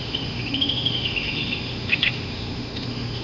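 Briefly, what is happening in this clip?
Several birds calling and chirping in quick, overlapping phrases, over a steady high insect drone.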